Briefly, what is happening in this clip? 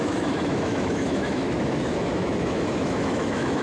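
Freight cars (covered hoppers and boxcars) rolling past at close range: a steady clatter of steel wheels over the rail joints.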